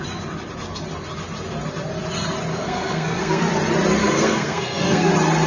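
A motor vehicle's engine hum, swelling about a second in and again near the end.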